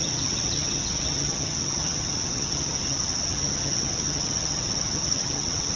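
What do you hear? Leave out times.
Steady chorus of insects, a constant high-pitched drone.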